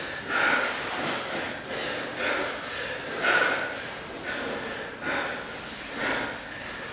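Hard, rhythmic breathing of grapplers exerting themselves mid-roll: sharp exhales through the nose about once a second.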